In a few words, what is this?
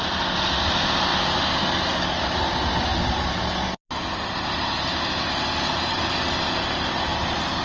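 tractor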